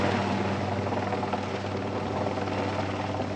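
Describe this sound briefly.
UH-1Y Venom helicopter running, its rotor and turbine engines making a steady, continuous noise.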